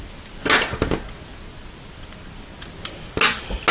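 A low thump, then four sharp clicks and knocks of small crafting tools being handled on a tabletop, two close together about a second in and two near the end.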